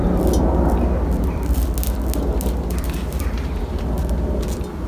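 Horsehair crackling as it burns on the surface of a hot raku-fired pot: many small irregular ticks and pops, over a low steady rumble that eases off toward the end.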